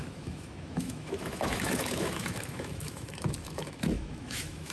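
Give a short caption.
Scattered handling sounds.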